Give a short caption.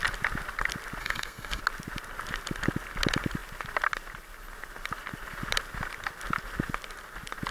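Bicycle rolling downhill on a rough dirt and gravel forest track: a steady rush of tyre and rolling noise, full of rattles and sharp knocks as it goes over bumps.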